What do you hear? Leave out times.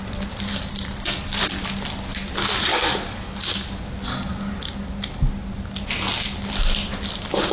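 Sticker sheet crinkling and rustling in short, irregular bursts as a kitten paws and bites at it, over a faint steady hum.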